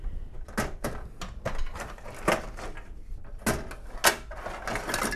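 Handling noise from hands working inside a steel PC tower case, disconnecting cables: a run of irregular clicks and knocks with rustling between them.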